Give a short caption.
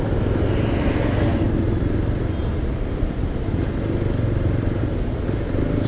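Motorcycle engine running at low road speed, a steady low rumble with wind and road noise.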